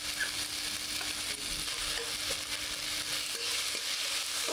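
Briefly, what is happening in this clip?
Chopped ridge gourd frying in hot fat in a metal kadai, a steady sizzling hiss as it is stirred.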